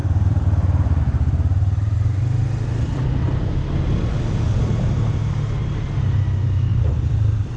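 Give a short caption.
Suzuki motorcycle engine running at low speed.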